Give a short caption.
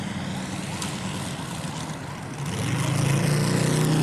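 Quarter-scale Corsair model's MOKI 250cc gasoline radial engine and propeller droning steadily in flight.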